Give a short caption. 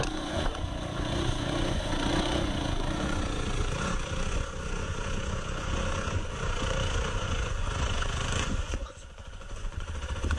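Dirt bike engine revving up and down under load while climbing a rough trail, with sharp knocks and clatter from the bike hitting stones and brush.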